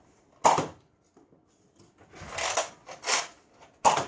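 Nerf blaster mechanism clacking: a sharp plastic snap about half a second in and another near the end, with softer rattling noises in between.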